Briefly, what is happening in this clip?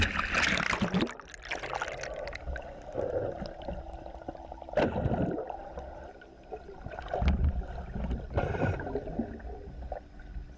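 Water sloshing and gurgling around a spear-mounted GoPro as it goes under the surface, heard through the camera underwater.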